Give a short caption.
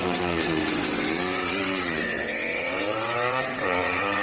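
Yamaha RX 100's small single-cylinder two-stroke engine being revved over and over.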